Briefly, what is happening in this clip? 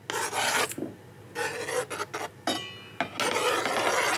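A knife blade scraping chopped roasted eggplant off a wooden cutting board into a mixing bowl, in about five short rasping strokes.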